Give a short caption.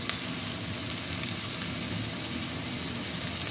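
Marinated chicken fillet sizzling on baking paper in a wok over a low gas flame, a steady frying hiss.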